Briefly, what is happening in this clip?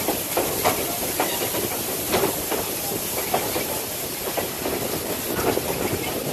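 Railroad passenger car rolling along the track.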